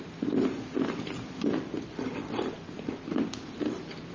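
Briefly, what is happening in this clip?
A person chewing a mouthful of chalk and clay soaked in milk with the mouth closed.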